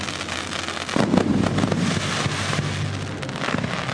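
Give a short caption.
Fireworks going off: a rapid, irregular run of sharp bangs over continuous crackle.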